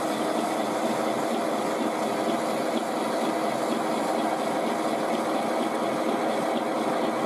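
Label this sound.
milling machine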